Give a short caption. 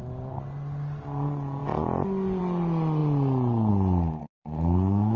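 Volkswagen Polo GT's engine and exhaust, loud, revving and pulling away.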